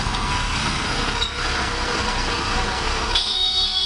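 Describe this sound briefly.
Cabin sound of a Lamborghini Huracán's V10 running at low speed in traffic, with a steady low rumble and road noise.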